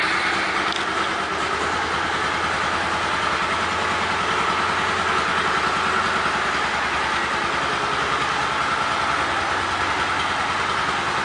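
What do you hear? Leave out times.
2004 Suzuki Marauder 800's V-twin engine idling steadily, just after being started.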